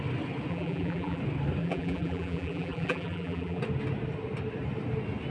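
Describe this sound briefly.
Busy street ambience.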